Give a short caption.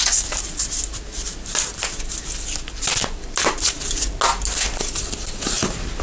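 A deck of oracle cards being shuffled and handled by hand: irregular papery flicks and sharp taps of the cards, scattered unevenly.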